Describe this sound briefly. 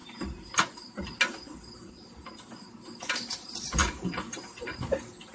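Crickets chirping steadily in a high, pulsing trill, with a few soft knocks and rustles close by.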